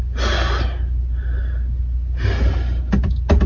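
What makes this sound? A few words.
breathing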